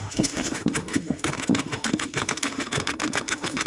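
Rapid, irregular light clicking of metal on metal as an Allen key works inside a keyed drill chuck, with the chuck being handled and turned.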